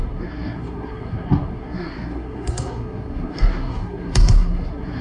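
A few separate clicks and taps of a computer keyboard and mouse, spaced roughly a second apart, with a heavier thump of a key about four seconds in, over a faint steady room hum.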